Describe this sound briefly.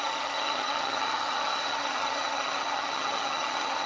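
Electric heat gun, a Harbor Freight unit of about 1600 watts, running steadily: a continuous blowing rush with a motor hum and a thin whistle that comes and goes. It is blowing hot air to shrink heat-shrink tubing over a PL-259 coax connector.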